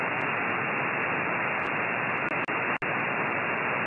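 Shortwave receiver on the 20-metre band in upper sideband, hissing with steady band static between transmissions, with nothing above the voice range. The hiss drops out briefly twice, about two and a half and three seconds in.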